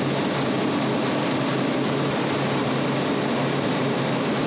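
Steady drone of refrigeration machinery running in a compressor room: a constant low hum under an even rushing noise.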